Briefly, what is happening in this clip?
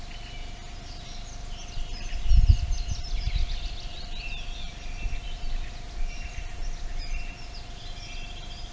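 Songbirds singing: many short overlapping phrases and trills, with a steady faint hum beneath them.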